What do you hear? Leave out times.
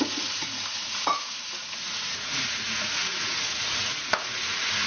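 Ground beef frying in a nonstick pan.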